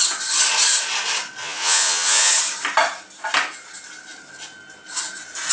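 Hobby servo motors in a 3D-printed robot forearm whirring in short grinding bursts as they pull the fishing-line tendons to open and close the fingers. A thin steady tone holds in a pause between moves.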